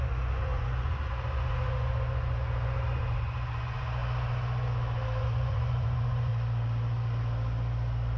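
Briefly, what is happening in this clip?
John Deere 270 skid steer's diesel engine running steadily, with a faint steady whine above it.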